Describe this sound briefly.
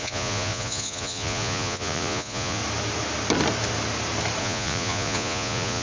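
Light metallic clicks and clinks of a ratchet being worked against the serpentine belt tensioner while it is fitted into the tensioner's centre hole.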